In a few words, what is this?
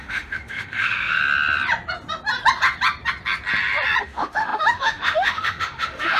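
laughter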